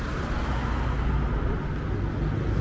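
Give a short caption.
City street traffic.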